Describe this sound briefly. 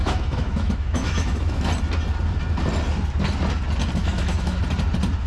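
Passenger train coaches rolling past at close range, the wheels clacking over rail joints over a steady low rumble.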